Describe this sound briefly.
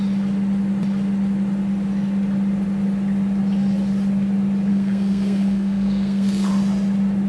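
A steady low machine hum at one even pitch.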